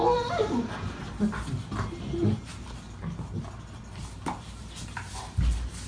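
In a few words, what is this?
dog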